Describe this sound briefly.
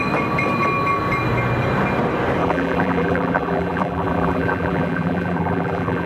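EMD F40PHR diesel locomotive passing close by.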